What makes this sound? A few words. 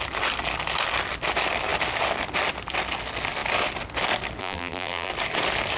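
plastic bag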